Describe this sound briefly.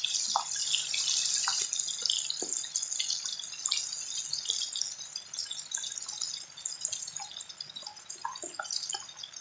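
Chillies, onion, garlic and tomato frying in hot oil in a wok: a steady high sizzle.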